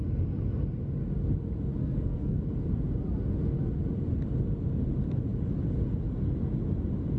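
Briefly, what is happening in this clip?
Jet airliner cabin noise heard from a window seat over the engine: a loud, steady low rumble of the jet engines and airflow during the descent to landing.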